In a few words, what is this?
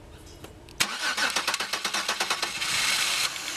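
car engine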